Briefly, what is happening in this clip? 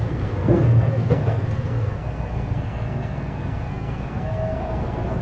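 Seibu Laview limited express train running, heard from inside the passenger cabin.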